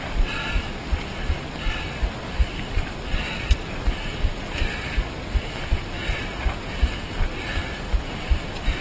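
Mountain bike riding over a gravel dirt road, picked up by a handlebar-mounted camera: a dense run of short low knocks, several each second, from the bumps of the gravel, over a faint steady hiss.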